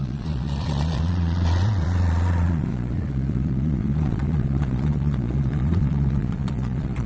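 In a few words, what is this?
tractor engine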